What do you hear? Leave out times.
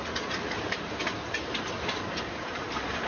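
Narrow-gauge (760 mm) forest railway train rolling along the track: a steady rattle with many sharp wheel clicks and clacks over the rail joints.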